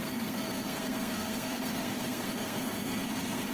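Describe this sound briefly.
Truper ASP-06 23-litre wet/dry drum vacuum running steadily with a constant whine while its brush nozzle is worked over a carpet floor mat, sucking up dirt.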